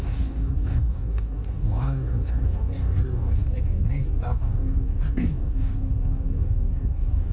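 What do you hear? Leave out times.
Inside a Toyota car's cabin while it is being driven slowly: steady low engine and road rumble with a constant hum, with a few light knocks and clicks.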